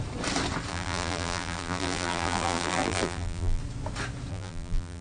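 Cellophane wrapping on a bouquet of roses crinkling as the bouquet is handled and set into a plastic bucket, lasting about three seconds, followed by a couple of light knocks.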